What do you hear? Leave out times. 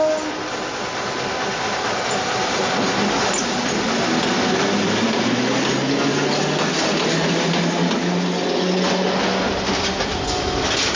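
Old electric locomotive at a station: a steady hum with several held tones from its running equipment.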